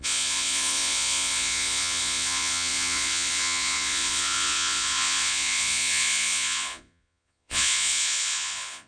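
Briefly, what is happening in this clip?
Power tools working framing lumber in several short clips that start and stop abruptly: a saw cutting through a wooden post and a drill/driver running screws into a 4x4 beam.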